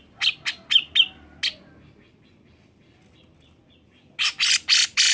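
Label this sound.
bulbul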